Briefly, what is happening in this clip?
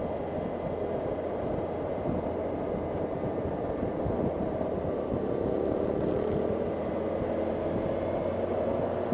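Motorcycle engine running and wind rushing past, heard from on the bike while riding at about 40 mph.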